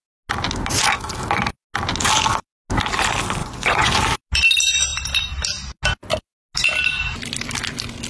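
Ice cubes and glassware clinking: sharp glassy clinks with a brief ring, in short bursts broken by several abrupt silences.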